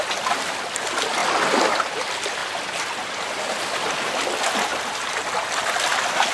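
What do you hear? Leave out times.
Ocean water lapping and splashing close by: a steady wash of moving water broken by many small splashes.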